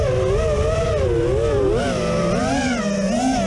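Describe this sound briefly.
FPV racing quadcopter's brushless motors and propellers whining, heard from the onboard GoPro, the pitch swinging up and down constantly with the throttle over a steady low rumble.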